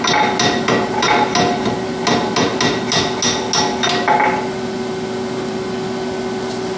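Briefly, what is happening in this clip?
Metal-on-metal hammering on tooling set into a Kubota engine block's balancer shaft bore. A few single heavy blows come first.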